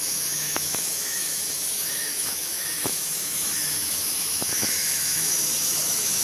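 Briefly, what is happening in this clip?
Mustard seeds sizzling in hot oil in a kadai: a steady hiss with a few sharp pops as the seeds start to splutter.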